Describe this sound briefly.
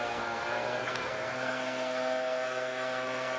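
Gasoline engine of a pressure washer running steadily.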